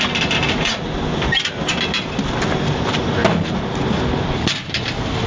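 Combination lock on a metal school locker clicking as the dial is turned. Then a loud metallic clank about three seconds in as the locker door comes open, and another knock a second later.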